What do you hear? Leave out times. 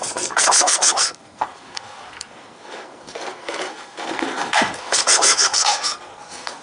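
Bursts of rapid scraping and rubbing, with quiet gaps between them, several times over.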